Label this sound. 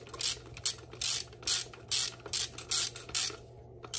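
ratchet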